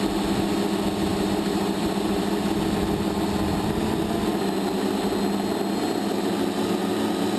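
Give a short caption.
Hexacopter's electric motors and propellers heard from its onboard camera: a loud, steady buzzing hum whose pitch dips and rises a few times as the throttle changes.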